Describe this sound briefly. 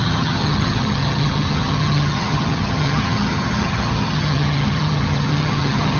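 Carlton SP8018 tracked stump grinder running hard as its cutter wheel grinds into an oak stump.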